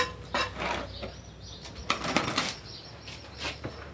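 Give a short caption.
A run of irregular scrapes and rustles: loose sand and soil being scraped together and scooped up with a small hand tool on a concrete floor.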